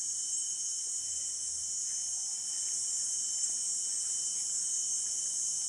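Insects in a steady, high-pitched chorus, with one thin steady whine beneath it.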